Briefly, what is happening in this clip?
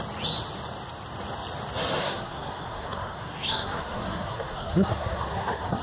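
A sow and her piglets snuffling and rooting in the dirt around a trough: faint, scattered sounds with a few short clicks.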